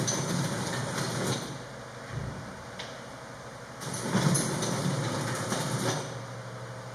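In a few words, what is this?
booklet maker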